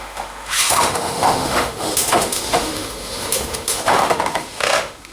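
Beyblade Burst spinning tops in a plastic stadium, first whirring, then clattering from about a second in with a run of sharp clacks and scrapes as they hit each other and the stadium wall.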